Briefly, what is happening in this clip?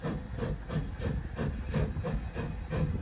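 Narrow-gauge steam locomotive working a train, its exhaust chuffing in a steady quick rhythm.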